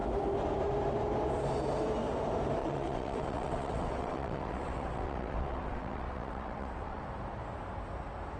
Westend, Berlin, Germany - Berlin's loudest sonic place?
This S-Bahn station sits in the middle of 2 motorways - the busiest route in and out of the city. Waiting there one is constantly surrounded and immersed in traffic. Sometimes you can't even hear the trains arriving. The Berlin Senate's publication on city noise describes this as Berlin's noisiest spot.
4 November 2014, 12:51